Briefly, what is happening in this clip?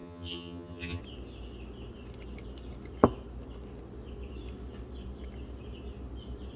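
Small birds chirping steadily in the background over a low, steady hum, with a few sharp metal clicks from handling a chainsaw crankshaft and connecting rod.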